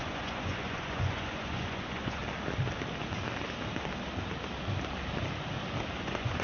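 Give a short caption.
Steady rain falling, with many sharp taps of raindrops striking close by.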